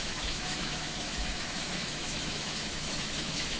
Hooke, Dorset, UK - Hooke Park Wood, stream
Hooke Park is a 350-acre working forest in Dorset, south west England, that is owned and operated by the Architectural Association.
Beaminster, Dorset, UK, November 2013